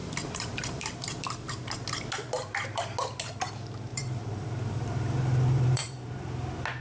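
A metal spoon clinking rapidly against the rim of a ceramic bowl, about five quick taps a second, as beaten egg is scraped and poured out of it; the taps stop about three and a half seconds in, leaving a low steady hum, with a couple more clinks near the end.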